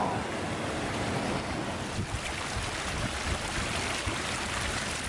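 Water rushing over rocks in a fast moorland stream, a steady hiss, with wind buffeting the microphone.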